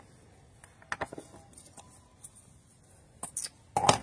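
Light clicks and taps of craft supplies being handled and moved on a desk as a stamp ink pad is picked up, with a louder knock just after four seconds in.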